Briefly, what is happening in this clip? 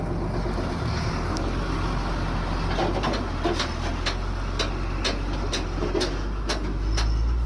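Truck engine running close by with a steady low rumble.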